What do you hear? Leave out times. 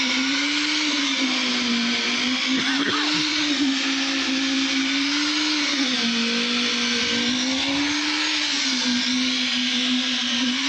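Motor of concrete-pouring machinery running steadily.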